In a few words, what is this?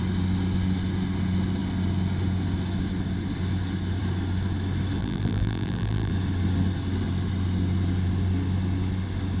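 combine harvester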